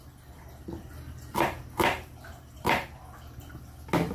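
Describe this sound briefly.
Kitchen knife chopping a red onion on a plastic cutting board: about nine sharp knocks, irregularly spaced.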